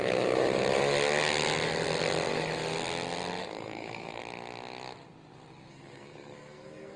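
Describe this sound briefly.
Several racing ATV engines at full throttle, their pitch rising and falling as the riders work the throttle through the turns. The sound swells as the quads pass close and fades as they move away.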